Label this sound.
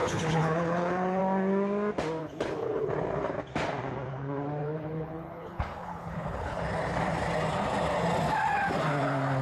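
rally car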